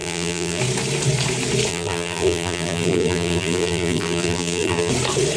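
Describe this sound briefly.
Tap water running into a bathroom sink while hands rub and lather wet bars of soap, with small wet clicks from the rubbing; the bars are being worn down by washing.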